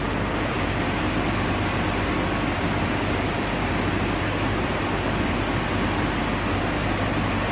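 Steady industrial machinery drone with an even rushing noise and a low hum underneath, unchanging throughout.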